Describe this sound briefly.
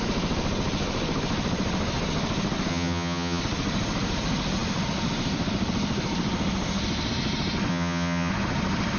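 Turbine engine and main rotor of an Airbus H130 (EC130) light helicopter idling on the ground with the rotor turning.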